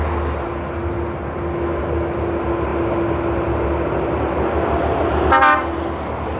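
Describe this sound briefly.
Heavy trucks passing on a road, their diesel engines rumbling and growing louder, with a vehicle horn tooting and two short sharp bursts of noise.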